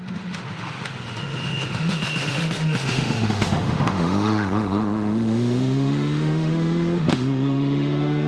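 Rally car engine passing and accelerating hard down the stage, its pitch climbing steadily through the gear. Twice, at about three-quarters of the way through and again near the end, there is a sharp crack as the pitch drops at an upshift.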